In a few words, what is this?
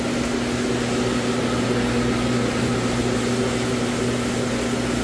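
floor machine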